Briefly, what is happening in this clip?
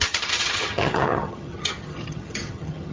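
Small metal hotend parts and pliers clinking.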